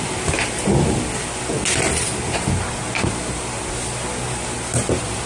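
Light clicks and knocks of a disassembled plastic Bluetooth speaker's housing parts and a pry tool being handled and set down on a wooden tabletop, about six in all, the loudest about one and a half seconds in.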